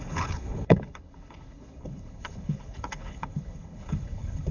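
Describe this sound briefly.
A crab trap's rope being hauled hand over hand into a kayak, with scattered knocks and bumps against the kayak, over wind on the microphone.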